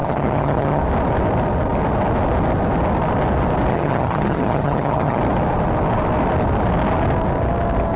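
Predator Z-51 RC plane in flight heard from its onboard camera: the motor and propeller give a steady drone and whine that wavers slightly in pitch, under a constant rush of wind on the microphone.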